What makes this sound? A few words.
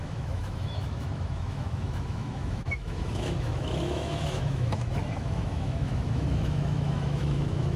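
rumble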